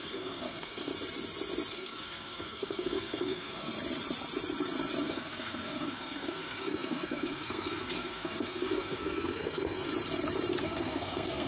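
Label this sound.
water tap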